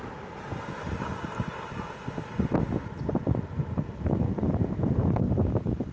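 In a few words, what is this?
car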